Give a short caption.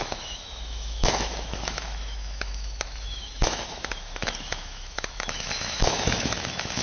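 Consumer fireworks going off all around: an irregular, continuous barrage of loud bangs and smaller firecracker pops, some close and some far off, with a few thin whistles gliding down in pitch.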